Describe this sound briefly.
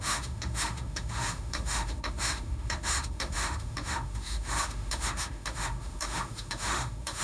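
Hand scraper with a sharp cutting tip working the cast-iron bed ways of a Holbrook lathe.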